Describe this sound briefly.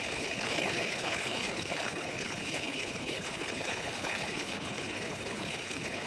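A vehicle's engine running at a steady cruise during a ride, an even drone whose pitch wanders only slightly.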